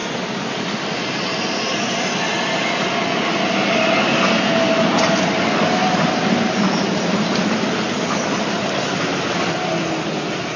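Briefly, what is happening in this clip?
Translohr rubber-tyred tram running past and pulling in at a stop.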